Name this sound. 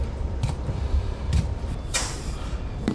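knife sharpening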